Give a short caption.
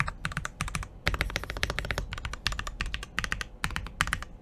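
Continuous fast typing on a Portico75 mechanical keyboard with Hippo linear switches and PBT keycaps, its case damped with silicone and felt.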